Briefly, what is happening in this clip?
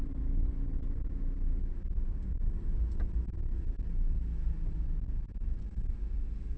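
Car driving on a narrow country road, heard from inside the cabin: a steady low rumble of engine and tyres on the road surface, with an engine note that drifts up and down as the speed changes.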